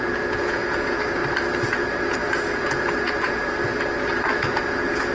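Computer keyboard keys tapped in short, irregular clicks as a password is typed, starting about one and a half seconds in, over a steady background hum.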